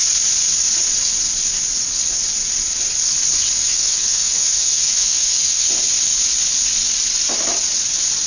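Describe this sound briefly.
Food sizzling as it fries in hot oil in a frying pan on a gas stove.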